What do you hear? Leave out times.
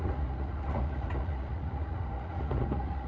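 E235-1000 series electric train running steadily at speed, heard from inside its front car. A constant low rumble carries a steady high tone, with scattered clicks of the wheels over rail joints.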